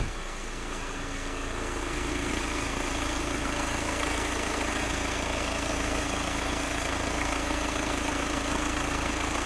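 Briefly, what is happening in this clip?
2013 Volkswagen Passat's TDI diesel engine idling steadily at the open engine bay.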